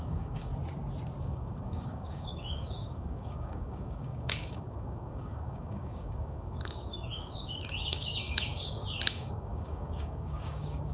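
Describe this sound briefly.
Plastic wire sheathing being handled and worked over oxygen-sensor wires: light rustling and several sharp plastic clicks.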